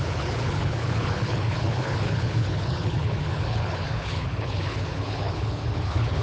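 A pack of semi late model dirt-track race cars running around the oval, their V8 engines making a loud, steady drone.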